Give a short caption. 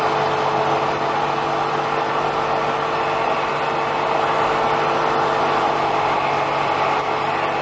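Handling knocks as a block of blue rigid foam is shifted, with one sharp knock.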